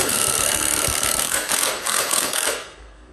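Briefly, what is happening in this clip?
Cordless drill driving wood screws through a pine strip into the bottom edge of a door.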